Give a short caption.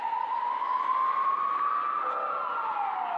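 Emergency vehicle siren wailing: a brief steady tone.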